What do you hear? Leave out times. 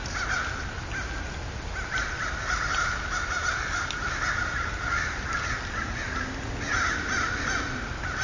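A chorus of many crows cawing at once, their calls overlapping into a near-continuous din with a few brief lulls.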